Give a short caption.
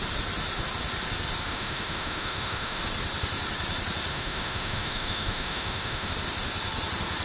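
Large sawmill band saw running and ripping a white teak beam: a loud, steady hiss with a high whine over it.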